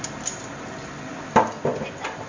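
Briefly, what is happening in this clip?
Kitchen handling sounds over a steady hum: faint clicks of a kitchen knife working at a garlic clove.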